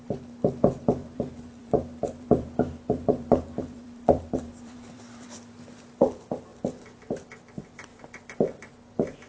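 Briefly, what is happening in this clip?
Dry-erase marker writing on a whiteboard.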